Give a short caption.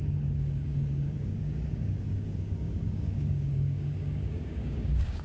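Cabin noise of an ATR 72-600 turboprop airliner landing.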